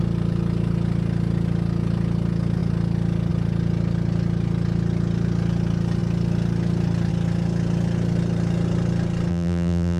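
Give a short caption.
A motorboat's engine running steadily while the boat cruises, a constant low drone.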